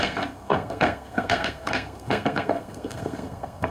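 Plastic K'nex Kid pieces clicking and tapping as they are snapped together and handled: a string of light, irregularly spaced clicks and knocks.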